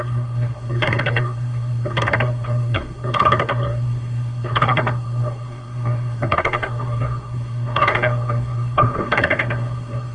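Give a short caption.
Ratchet chain binder being cranked to tighten a tie-down chain over a bulldozer blade.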